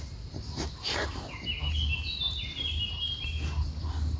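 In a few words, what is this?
dog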